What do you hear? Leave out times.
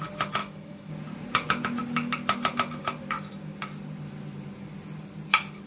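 Kitchen knife chopping tomato on a cutting board.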